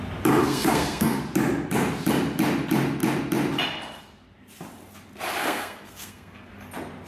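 Claw hammer nailing a timber brace onto a plywood formwork box, about three sharp blows a second for some three seconds, then stopping about halfway through, followed by softer knocks as the work is handled.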